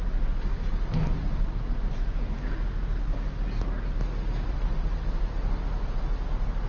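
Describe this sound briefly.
Steady low rumble on a cruise ship's upper deck.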